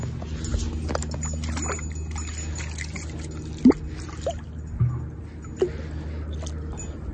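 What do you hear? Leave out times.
Landing net being handled and dipped at the water's edge: intermittent water splashes and a few short knocks.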